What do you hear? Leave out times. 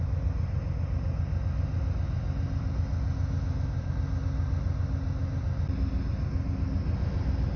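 Amtrak GE Genesis diesel-electric passenger locomotive and its train rumbling past close by, with wind on the microphone and a steady engine hum.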